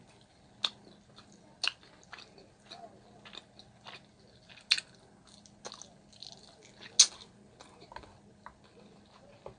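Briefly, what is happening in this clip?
Close-miked chewing and lip-smacking on sauce-glazed oxtail and rib meat, with sharp wet mouth clicks scattered irregularly throughout.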